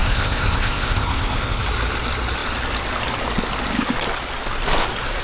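Backyard pond waterfall running, a steady rush of falling and trickling water, with a few short, sharper sounds in the second half.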